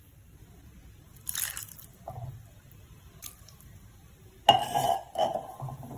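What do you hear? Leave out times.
A few knocks and clinks of a plastic measuring jug against a ceramic mixing bowl while cold water is added to crumbly flour-and-butter pastry mix, with short rustles of the crumbs.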